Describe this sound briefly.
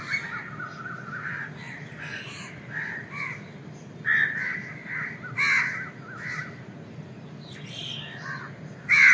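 Birds calling many times in short, separate calls, some louder and nearer than others, over a steady low background hum.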